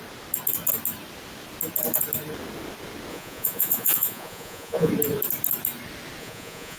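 Computer mouse and keyboard clicking in five short bursts of quick clicks, spaced about a second apart.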